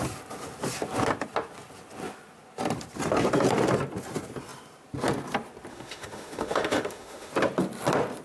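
Plastic inner fender liner being pushed and worked into the wheel well by hand: rubbing and scraping plastic with scattered clicks and knocks, the sharpest knocks near the end.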